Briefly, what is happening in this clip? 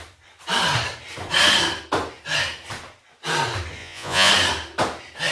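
A man breathing hard in short, forceful bursts while doing burpees, with thuds as his hands and feet land on a foam floor mat.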